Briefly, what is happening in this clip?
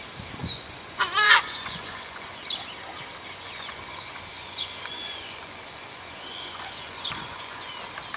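Southern screamer (tarrã) calling.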